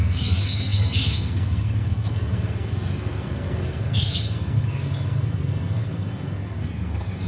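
Small birds chirping in short, high bursts, four times, over a low steady hum.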